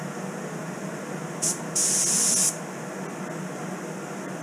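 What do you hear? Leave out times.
Gravity-feed paint spray gun spraying Cerakote coating in trigger bursts.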